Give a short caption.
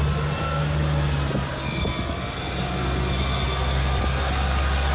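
Kalmar C100 propane forklift engine running with a whine that rises and falls.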